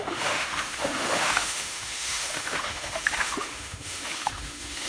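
Dry grass and reeds rustling and swishing in quick, irregular strokes as they are pushed through and parted close to the microphone.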